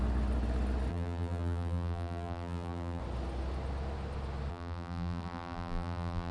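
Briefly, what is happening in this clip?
Chevrolet Camaro ZL1's supercharged 6.2-litre V8 idling just after a cold start.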